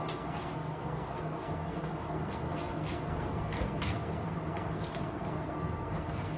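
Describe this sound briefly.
Kitchen knife cutting through crisp mustard green stalks and leaves on a wooden cutting board: a run of irregular short snaps and taps.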